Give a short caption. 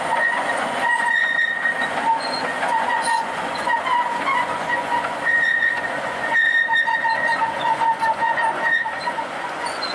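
Cat D6R LGP crawler dozer working, its tracks squealing at a steady pitch in pulses over its running engine.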